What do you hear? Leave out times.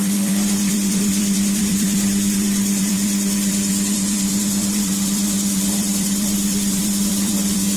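Motor of a bore-cleaning machine running steadily, driving a flexible shaft inside a T-72 tank's 125 mm smoothbore barrel.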